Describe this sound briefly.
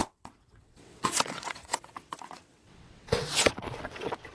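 APA Mamba 34 compound bow shooting an arrow into a gel block and moose shoulder blade.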